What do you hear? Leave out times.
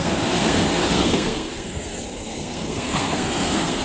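Small waves washing up onto a sandy beach and breaking in foamy surf, the wash swelling and easing in turn.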